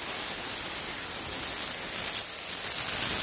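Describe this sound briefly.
Small jet turbine from an airplane generator (a 40,000 rpm unit) running with a loud rushing exhaust and a high whine.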